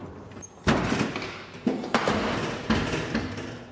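A house's front door being pushed open: a sharp clunk about a second in, a second knock about two seconds in, then a stretch of scraping, rustling noise as it swings and the person walks in.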